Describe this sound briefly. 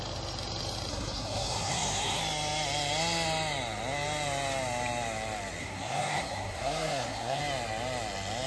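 Two-stroke chainsaw cutting into a tree trunk, its engine pitch rising and falling over and over as the chain bites into the wood and frees up again.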